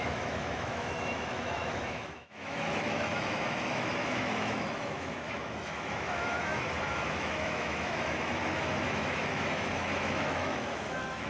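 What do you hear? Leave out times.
Hino AK8 bus's turbodiesel engine running steadily under way, heard from inside the front of the cabin over tyre noise on a wet road.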